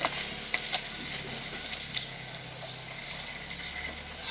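Scattered light taps and scuffs of shoes and hands on an icy concrete driveway as a fallen person scrambles back up, over a steady low hum.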